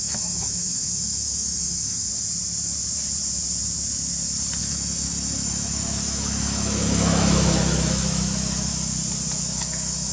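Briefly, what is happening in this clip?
Steady high-pitched drone of a chorus of insects.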